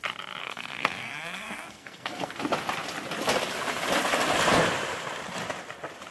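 A large felled tree going over: the hinge wood creaks and groans for a couple of seconds, then the trunk and crown crash down through the branches, loudest about four seconds in. Scattered snaps of breaking branches follow as it settles.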